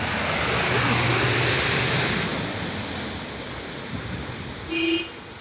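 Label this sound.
floodwater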